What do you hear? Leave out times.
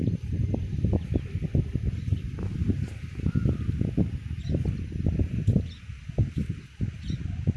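Wind buffeting the microphone in gusts.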